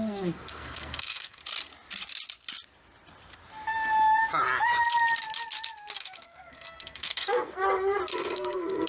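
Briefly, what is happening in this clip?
A Dobermann puppy tugging and scuffling on a rag tug toy held by a handler, with short scuffs and rustles throughout.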